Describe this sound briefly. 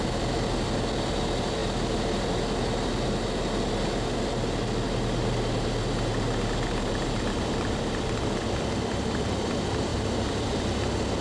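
Single piston engine and propeller of a light aircraft on final approach, heard from inside the cabin as a steady drone.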